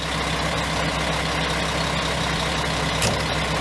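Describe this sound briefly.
Mack E7 12.0-litre inline-six turbo diesel in a 2001 Mack RD688S dump truck, idling steadily.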